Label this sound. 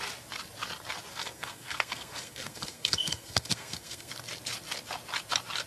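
slime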